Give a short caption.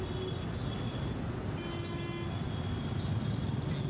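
Roadside traffic noise.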